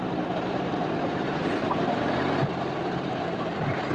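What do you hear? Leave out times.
Steady noise of a vehicle moving through city traffic: engine running with tyre and wind noise, even throughout.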